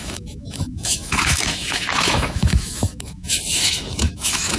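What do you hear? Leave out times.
Glossy paper catalogue pages being turned and handled: irregular rustles and swishes of paper under a hand.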